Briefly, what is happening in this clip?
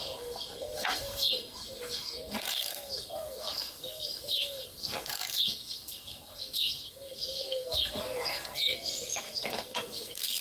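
Small birds chirping in short, repeated calls over a low, wavering cooing of pigeons that runs throughout.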